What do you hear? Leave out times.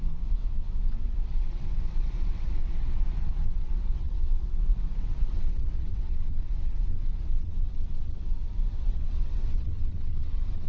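Inside a BMW driven hard at speed: a continuous heavy low rumble of road and wind noise.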